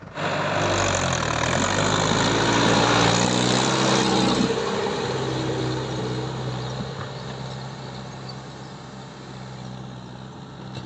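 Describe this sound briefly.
Mahindra Yuvo 575 DI tractor's diesel engine running. The first part is noisy with scattered sharp clicks and knocks.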